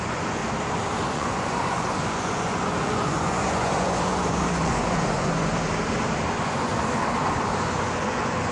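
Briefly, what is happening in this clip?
Road traffic noise: cars driving past on the road, a steady wash of tyres and engines with individual passing engines rising and fading now and then.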